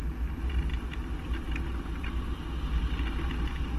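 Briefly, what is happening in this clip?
Steady wind rush and rumble from the airflow buffeting the microphone of a camera mounted on a flying hang glider's wing.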